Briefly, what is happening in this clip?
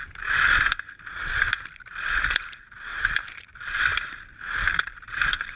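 Skis on firm snow in a short slalom.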